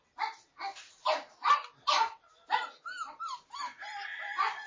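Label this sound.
dog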